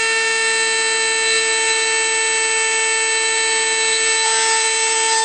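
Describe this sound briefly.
Dremel rotary tool in a drill-press stand running at high speed with a steady high-pitched whine. Its pitch sags briefly several times as the tiny bit plunges through the copper-clad circuit board to drill component holes.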